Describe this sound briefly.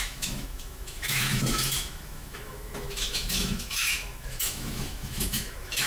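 Die-cast toy cars being picked up, shifted and set down by hand: irregular light clicks and clatters.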